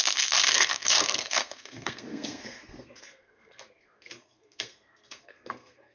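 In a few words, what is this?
pack wrapper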